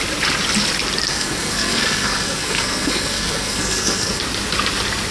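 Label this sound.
water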